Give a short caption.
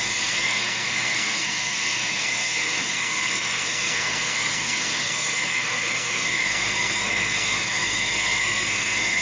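Electric shop grinder running steadily with a constant whine, grinding a blade forged from a file.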